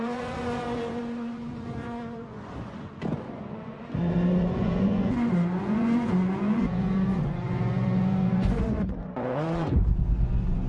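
Ford Fiesta rallycross car's turbocharged four-cylinder engine revving hard. It climbs to a held high rev near the start, falls and rises again, holds high for several seconds, then drops sharply and climbs back about nine and a half seconds in.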